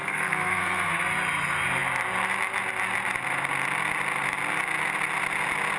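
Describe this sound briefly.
Gaui 330X quadcopter's electric motors and propellers whirring, heard close from the camera mounted on the craft. The whine is continuous and its pitch wavers up and down as the throttle changes in flight.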